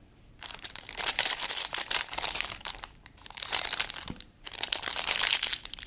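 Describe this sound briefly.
Thin plastic lollipop wrappers crinkling in the hands as they are handled and opened.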